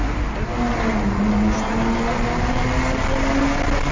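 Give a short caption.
BMW E36 325i's M50B25 straight-six accelerating hard, heard from inside the cabin.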